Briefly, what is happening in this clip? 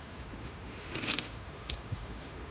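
Wiss utility knife blade scraping and clicking as it slices through plastic wrap along the edge of a cardboard box, in scattered faint ticks over a steady high-pitched whine.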